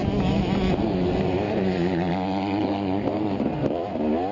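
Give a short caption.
2016 Yamaha YZ250 two-stroke motocross engine ridden hard.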